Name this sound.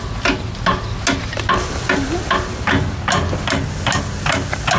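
marching band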